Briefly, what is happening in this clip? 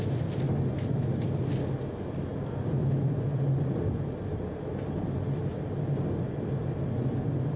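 Running noise heard from inside an E3-series Akita Shinkansen Komachi car: a steady rumble of the train rolling along the line.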